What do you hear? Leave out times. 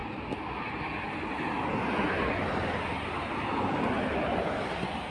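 Road traffic: a series of vehicles passing one after another, each a swell of tyre and engine noise that rises and fades.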